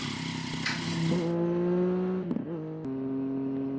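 Motorcycle engine running under acceleration, its pitch creeping upward and then dropping abruptly a little after three seconds in, as at a gear change, with a quick blip just before; a sharp knock at the very start.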